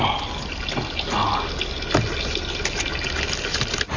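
Water trickling and splashing in a thin steady stream, with a few small drips and clicks.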